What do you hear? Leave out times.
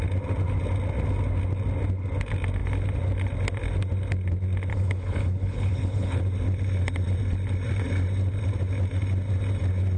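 Steady loud rumble of road vibration and wind on a seat-post-mounted action camera as a bicycle rides along a concrete sidewalk, with small scattered knocks from the tyres and frame.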